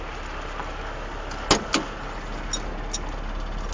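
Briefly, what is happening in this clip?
Heavy diesel truck idling steadily.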